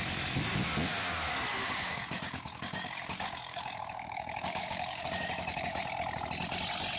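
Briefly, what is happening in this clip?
1996 Husqvarna 61 chainsaw's single-cylinder two-stroke engine being pull-started: a few short pulls on the starter cord.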